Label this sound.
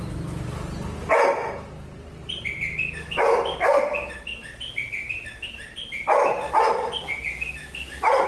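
dog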